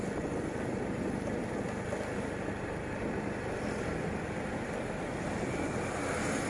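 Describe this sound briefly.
Motorcycle engine running steadily while riding, heard from the rider's own bike together with road and wind noise. Other motorcycles and cars in traffic around it add to the sound.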